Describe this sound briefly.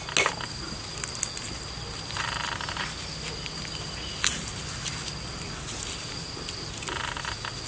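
Cleaver blade knocking on a wooden chopping board as garlic cloves are cut: a few isolated sharp strikes.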